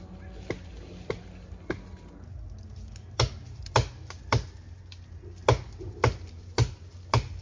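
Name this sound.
knocks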